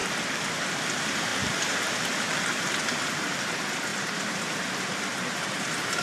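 Steady rain from Hurricane Sandy, an even hiss, with a few low thumps near the end.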